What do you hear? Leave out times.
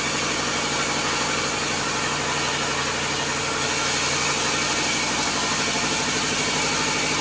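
Vertical bandsaw mill running, its blade sawing through a timber slab pushed along the table by hand. The saw's drive makes a steady, even drone underneath.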